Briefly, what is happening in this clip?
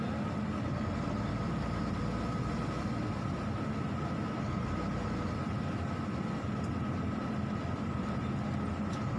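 Tractor-trailer truck on the road: steady engine and road noise.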